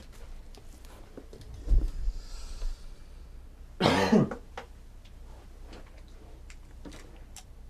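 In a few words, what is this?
cardboard box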